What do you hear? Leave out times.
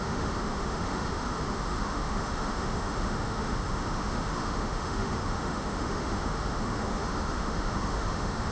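Heavy water from a concrete fountain pouring and splashing into its pool in a steady rush.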